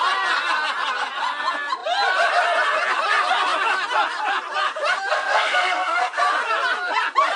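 People laughing, many voices overlapping without a break.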